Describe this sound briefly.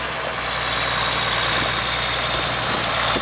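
Diesel engine of a 1985 Mack MH613 semi tractor, a Mack ENDT676 672 ci inline-six turbo diesel, running as the truck is driven slowly around a gravel yard.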